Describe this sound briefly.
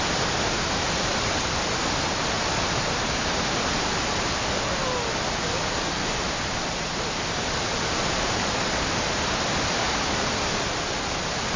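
Keila Falls, a broad river waterfall partly iced over, giving a steady dense rush of falling water.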